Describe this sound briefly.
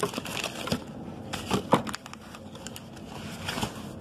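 Foil trading-card packs crinkling as they are handled, with a few sharper crackles.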